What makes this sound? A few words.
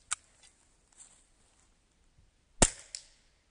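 airsoft pistol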